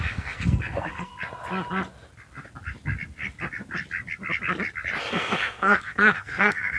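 Domestic turkeys calling in short repeated calls, with a quick run of about five calls near the end.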